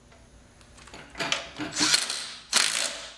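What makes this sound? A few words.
ratchet wrench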